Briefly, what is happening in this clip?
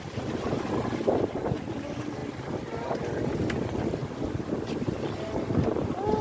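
Wind buffeting the microphone over sea water slapping and splashing against the hull of a small open boat, steady throughout.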